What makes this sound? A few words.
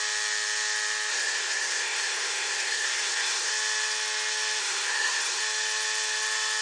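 lawn mower engine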